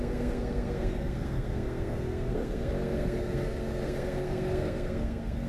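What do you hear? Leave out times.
Bored-up motorcycle engine, its BRT Juken 5 ECU mapped for a 'timing kuda' lumpy rumble, ridden at low speed. The revs climb and fall back several times, with steadier stretches between.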